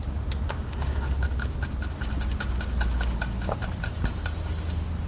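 Small rapid clicks and scraping, several a second, from a screwdriver turning screws on a golf-cart carburetor being put back together, over a steady low hum.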